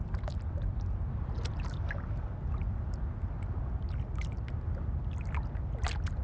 Jumeira 3 - Dubai - United Arab Emirates - DXB Jumeira Beach Light Splashes On Rocks
I had to have my H4n right on the edge of the rocks to get a good signal which was pretty scary but I really happy with this recording.